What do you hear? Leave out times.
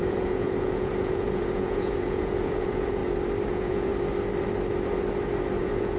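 A steady mechanical hum, like a small motor or fan running, with a few faint light clicks scattered through it.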